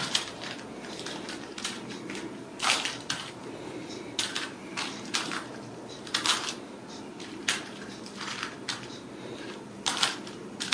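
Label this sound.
kittens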